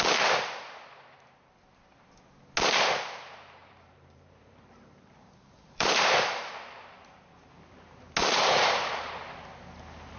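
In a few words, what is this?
pistol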